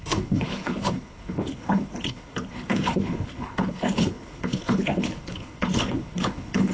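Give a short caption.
LG WD-14370FD front-loading washing machine drum turning slowly in its load-distribution phase.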